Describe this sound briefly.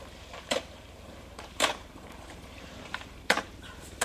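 Skateboard on concrete ledges: a series of sharp clacks from the board popping and landing, about seven spread over the stretch, over a steady low rumble.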